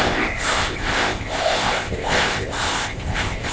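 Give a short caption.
Long-handled push brush scrubbing a wet, soapy carpet on concrete.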